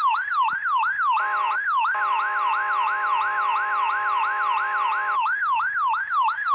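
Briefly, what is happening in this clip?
Police car siren in fast yelp mode.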